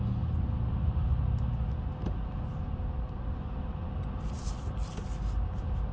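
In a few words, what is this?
room rumble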